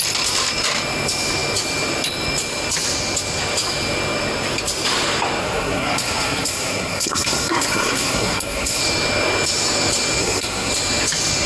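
Automatic syringe filling and plugging machine running: a steady hum under irregular clicks and clacks of its moving parts and small syringe components, the loudest click about seven seconds in, followed by a brief hiss.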